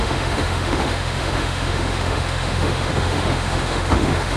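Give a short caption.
Ford Model T's four-cylinder engine running at road speed under heavy wind rush, heard from on board the open car.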